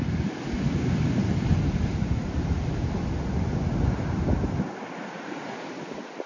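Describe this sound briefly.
Heavy shorebreak waves breaking and foam washing up the sand.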